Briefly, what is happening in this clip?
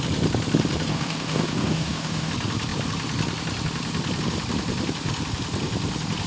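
Diesel engine of a two-wheel hand tractor running steadily under load while it works the flooded paddy.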